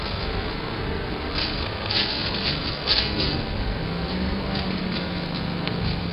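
Steady hiss from a trail camera's microphone, with a cluster of faint crackling rustles in dry leaf litter about one and a half to three seconds in, from pheasants moving on the woodland floor. A faint low hum sets in about three and a half seconds in.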